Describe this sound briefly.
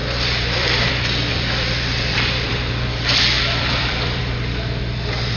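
Ice hockey skate blades scraping and carving on rink ice in short swishes.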